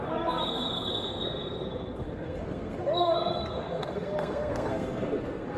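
A whistle blown twice in a gym: a long steady blast of about a second and a half, then a shorter one about two and a half seconds in, over people's voices.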